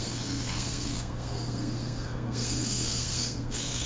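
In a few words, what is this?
servo motor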